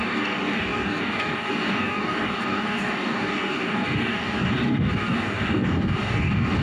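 A truck-mounted borewell drilling rig running steadily, its engine and air compressor making a constant mechanical drone with a few held tones. From about halfway through, irregular low rumbling surges rise over it.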